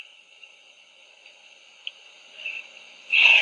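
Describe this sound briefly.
Steady hiss of an old film soundtrack.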